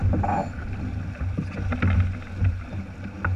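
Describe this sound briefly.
Sailing yacht moving under sail: water rushing along the hull and wind buffeting the camera microphone as a steady, gusting low rumble. A few brief, faint sharper sounds come through now and then.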